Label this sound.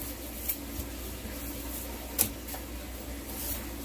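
knife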